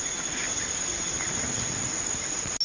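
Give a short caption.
Steady high-pitched insect chorus of a tropical forest.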